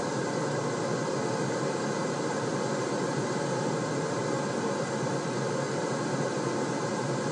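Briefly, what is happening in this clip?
A steady, loud white-noise track: one continuous, even rush, heaviest in the low and lower-middle range.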